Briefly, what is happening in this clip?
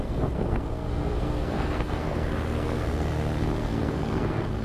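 Dirt bike engine running under load on a rough trail, its revs rising and falling over and over as the rider works the throttle.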